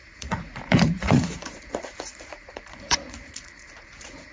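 Small handling sounds at a workbench: a couple of light knocks about a second in, a sharp click about three seconds in, and faint ticks and rustles between.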